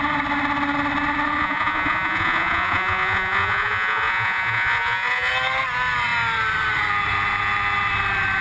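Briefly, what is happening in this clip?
Yamaha R6 inline-four engine at speed on track, its revs climbing and falling as the bike runs through corners and straights, with sudden drops in pitch between climbs, under heavy wind noise on the onboard microphone.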